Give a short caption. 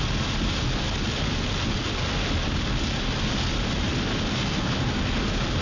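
Heavy thunderstorm rain falling steadily, with a continuous low rumble underneath.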